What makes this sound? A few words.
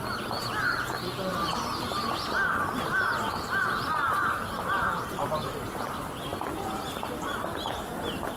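bird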